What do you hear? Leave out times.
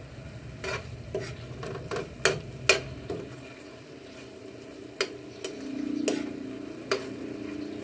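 Chicken adobo's soy-and-vinegar sauce sizzling and bubbling as it reduces down in a frying pan.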